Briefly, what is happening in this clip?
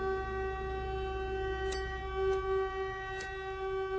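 A siren-like wail on the soundtrack.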